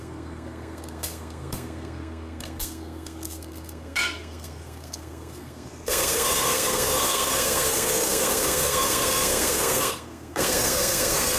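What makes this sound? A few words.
power tool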